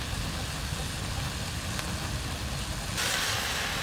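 Shredded ginger and chili sizzling in a hot wok over a low rumble. The sizzle suddenly gets louder about three seconds in, and a single sharp click comes a little before that.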